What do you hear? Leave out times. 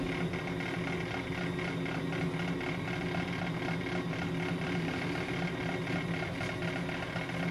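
Ammco brake lathe running steadily with a brake rotor turning on its arbor: an even motor hum with several pitched layers.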